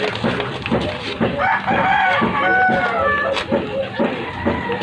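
A rooster crows once, from about one and a half to three seconds in. Around it are short crinkles and taps from a plastic packet being handled.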